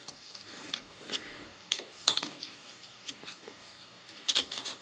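Steel screwdriver blade clicking and scraping against the metal housing of a hydraulic swivel joint as the old top ring is twisted and pried out of its bore. Scattered light clicks, with a quick cluster near the end.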